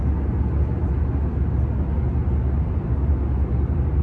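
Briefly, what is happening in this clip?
Airliner cabin noise: a steady low hum of the engines.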